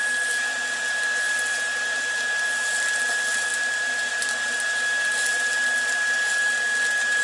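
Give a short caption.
Beef steaks sizzling in a frying pan, a steady hiss, with a thin high whine running under it.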